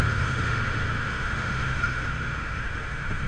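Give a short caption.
ATV engine running while riding a rough grass trail, with a steady low rumble and a steady whine.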